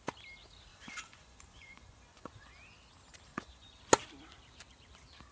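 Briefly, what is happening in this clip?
Tennis rally.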